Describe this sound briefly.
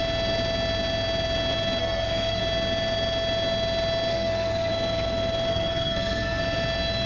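Eurocopter EC130 B4 helicopter heard from inside the cabin as it lifts off and climbs: a steady high turbine whine over the low beat of the main rotor.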